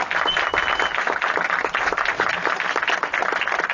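A crowd of guests applauding, many hands clapping steadily.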